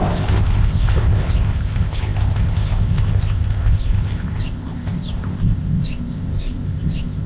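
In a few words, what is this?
wading, motorboat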